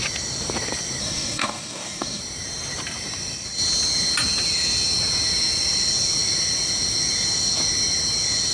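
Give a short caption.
Night insects such as crickets.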